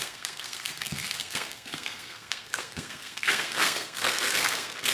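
Plastic courier mailer bag crinkling and rustling as it is pulled off a cardboard box, with a few light knocks of the box against the table.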